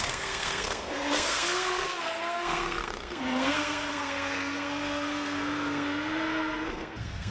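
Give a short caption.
Competition car engines revving hard with tyre squeal as cars are driven sideways up a tarmac hill course, the pitch gliding up and down.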